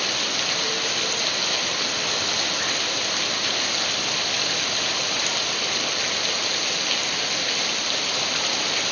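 Heavy rain falling steadily, mixed with the rush of flowing floodwater: an even, unbroken wash of water noise.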